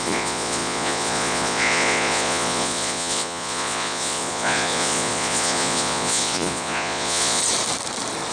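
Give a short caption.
Ground meat and water sizzling in an iron skillet over a wood fire, with the fire crackling.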